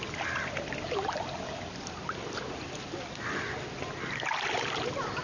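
Water splashing and dripping as a gill net is hauled by hand out of shallow water, with one louder splash about two-thirds of the way in.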